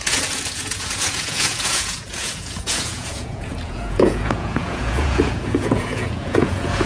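Handling noise: rustling, then a handful of short sharp knocks from about three and a half seconds in, the first the loudest, as things are picked up and moved about.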